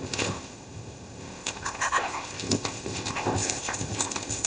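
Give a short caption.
A Shih Tzu puppy and a pit bull play-wrestling.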